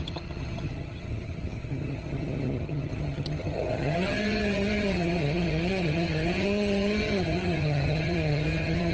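An engine starts up about four seconds in and runs at high revs, its pitch wavering up and down, over a steady low rumble. A couple of light clicks come before it.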